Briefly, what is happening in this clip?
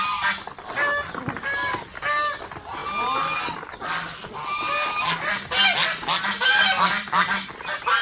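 Domestic geese honking in many short, repeated calls among a feeding flock of chickens and ducks.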